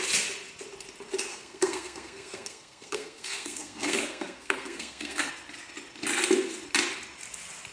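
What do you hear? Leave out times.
A malamute puppy working at an empty plastic Jif peanut butter jar: the jar knocks and crackles irregularly against concrete and under its paws and mouth as it licks inside.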